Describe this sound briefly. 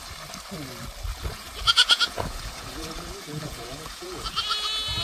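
Goats bleating again and again.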